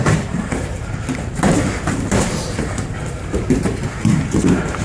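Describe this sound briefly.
Boxing gloves landing on gloves and bodies, mixed with bare feet stepping and stamping on the mats during sparring: irregular slaps and thuds.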